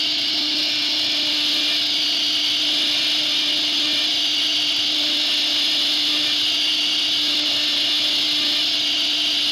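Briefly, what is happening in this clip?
CNC router spindle cutting into a wooden door panel as it carves grooves and bead details: a steady high-pitched whine and cutting hiss over a constant lower hum.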